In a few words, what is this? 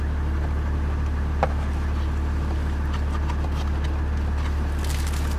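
car engine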